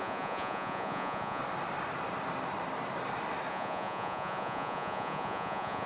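Steady, loud rushing roar of a glass-workshop gas burner or furnace blower, running without change.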